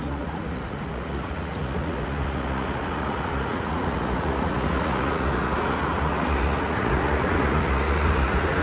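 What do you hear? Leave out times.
City road traffic: vehicles passing with steady tyre and engine noise and a low engine drone underneath.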